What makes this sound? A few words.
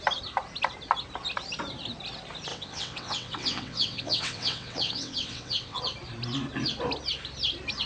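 chicks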